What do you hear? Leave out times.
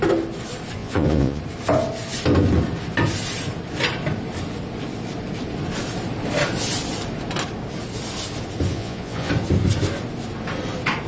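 A metal fuel tank being manoeuvred by hand into its bay under a car's body: irregular knocks, clunks and scraping rubs of metal against metal.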